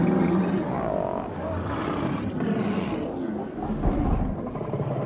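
A crowded herd of Pacific walruses hauled out on a beach, many bellowing and grunting at once in a loud, continuous, overlapping din.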